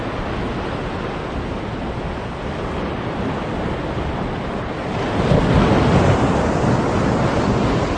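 Small sea waves washing in and foaming over a rocky shoreline, with a louder surge about five seconds in.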